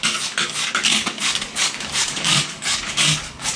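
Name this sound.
shower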